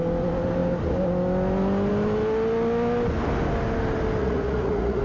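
Liter-class sport motorcycle's engine running under way, with wind noise: the revs climb gently for about three seconds, then drop suddenly and wind slowly down.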